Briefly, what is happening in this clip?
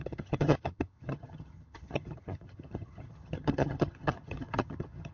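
Hard plastic lower airbox housing knocking and scraping against the surrounding parts as it is worked into place in a car's engine bay: a run of irregular clacks and knocks.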